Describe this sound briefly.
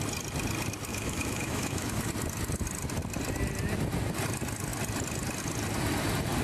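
Toyota 3.0-litre V6 engine idling steadily, with a thin high whistle coming and going. Its rough idle is put down to a vacuum leak at a vacuum hose.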